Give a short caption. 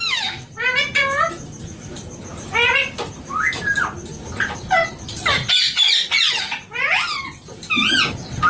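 Indian ringneck parakeet calling: repeated rapid chirps and squawks that sweep up and down in pitch.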